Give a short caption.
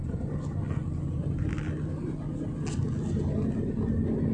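Steady low rumble of a moving car heard from inside the cabin, engine and tyre noise on the road, with a few faint clicks.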